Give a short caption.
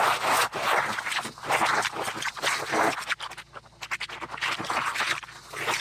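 Shovel scraping and digging packed dirt off a buried concrete sidewalk, with many quick, irregular strokes.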